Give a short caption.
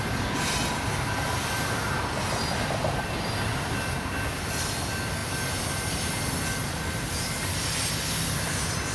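Double-stack intermodal freight train's well cars rolling past.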